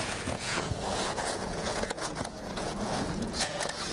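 Intello Plus airtight membrane sheet rustling and crinkling as it is pulled taut and smoothed by hand over the timber frame, with several sharp clicks in the second half.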